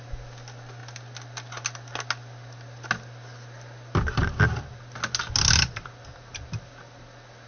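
Scattered sharp clicks and handling knocks as red test leads are handled inside a tube record player's cabinet, with a loud cluster about four seconds in and a short scratchy rustle near six seconds, over a steady low hum.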